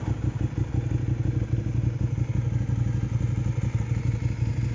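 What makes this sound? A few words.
motorcycle engine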